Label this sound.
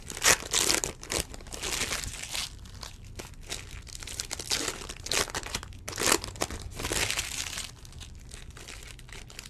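card pack wrapper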